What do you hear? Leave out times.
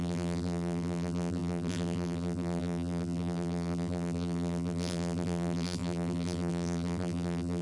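Steady low mechanical hum of room equipment, even and unbroken, with scattered faint clicks and taps of a laptop being operated.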